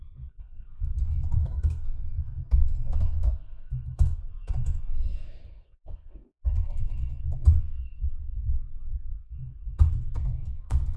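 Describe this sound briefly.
Typing on a computer keyboard.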